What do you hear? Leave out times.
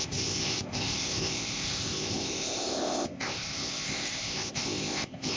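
Compressed-air paint spray gun with a top-mounted gravity-feed cup spraying paint: a steady hiss broken by many brief pauses as the trigger is let off for a moment.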